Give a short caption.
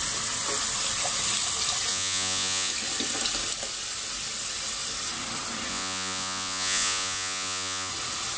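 Pot of beef broth bubbling at a boil, a steady sizzling hiss that slowly quietens as the soaked lentil-and-wheat haleem mix is poured in and stirred with a silicone spatula.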